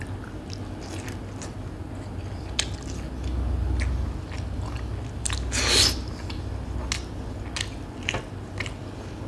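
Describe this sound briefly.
Close-up chewing and mouth sounds of a man eating chicken curry by hand.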